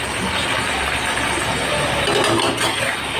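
Sausages frying in bubbling fat in an aluminium wok, a steady sizzle as the water added to cook them boils off and they begin to fry in their own rendered fat. About two seconds in, a metal spatula clinks and scrapes against the pan several times.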